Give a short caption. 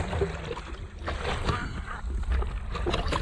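Seawater splashing and sloshing around a handheld action camera at the water's surface as a man swims, with a steady low rumble of water on the microphone and short irregular splashes throughout.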